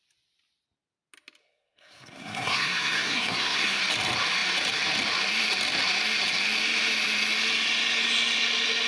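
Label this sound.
blender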